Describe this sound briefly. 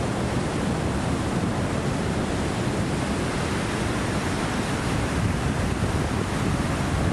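Hog's Back Falls on the Rideau River, a waterfall in heavy whitewater flow, rushing in a loud, steady roar.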